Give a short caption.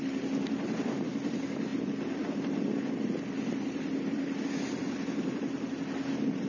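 Small tour boat's Mitsubishi engine running steadily under way, a constant hum, with wind on the microphone and water rushing past the hull.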